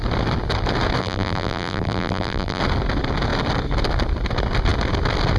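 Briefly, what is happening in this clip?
Onboard sound of a 750 cc inline-four sport motorcycle under way, engine running steadily with wind rushing over the microphone.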